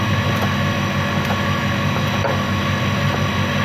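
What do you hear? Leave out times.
Kitchen knife cutting soft rice noodle sheets into strips on a plastic cutting board: light scattered taps of the blade on the board.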